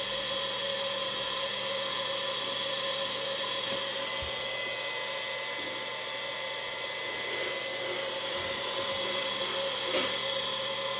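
Stöber servo motor on an SD6 servo drive spinning at about 3000 rpm, a steady whine made of several tones. Near the end the upper part of the whine cuts off suddenly as the drive is stopped.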